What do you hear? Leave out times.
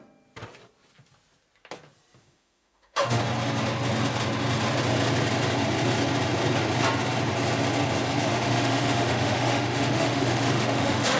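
A handful of metal knocks and clanks as the upper wheel cover of a 1960s Boice Crane 14-inch bandsaw is shut.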